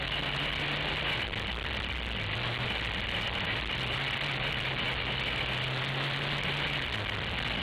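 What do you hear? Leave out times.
Racing kart engine at full race pace, heard up close.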